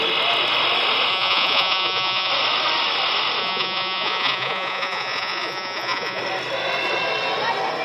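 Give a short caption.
Model train of a diesel locomotive and tank cars rolling past close by.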